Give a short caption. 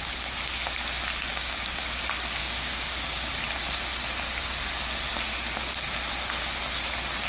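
Rice cakes and minced garlic frying in oil in a nonstick pan: a steady sizzle.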